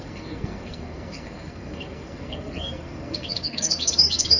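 Caged European goldfinch singing: a few scattered twittering notes at first, then, from a little past halfway, a quick run of rapid, bright chirps.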